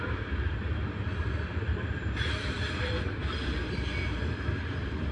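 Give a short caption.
Freight train of loaded Norfolk Southern open-top hopper cars rolling past close by. The steel wheels rumble steadily over the rails.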